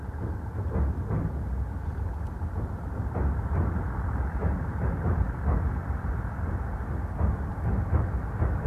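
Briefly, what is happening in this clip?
Diesel railcar running across a railway bridge: a steady low drone with continual irregular clatter from the wheels.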